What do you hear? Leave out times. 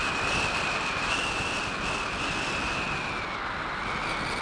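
Brushless electric motor and propeller of a Parkzone Radian RC glider, heard from its onboard camera: a steady high whine that wavers slightly in pitch, over constant rushing wind noise.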